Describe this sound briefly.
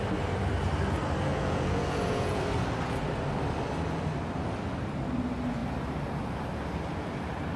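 City street traffic.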